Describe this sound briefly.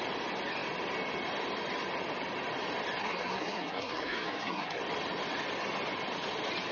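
Freight train of open-top hopper cars rolling past close by on curved track: a steady, unbroken noise of steel wheels on rail with a thin, steady high tone running through it.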